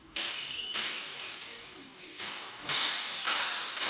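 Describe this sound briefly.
Steel longswords clashing in a fast sparring exchange.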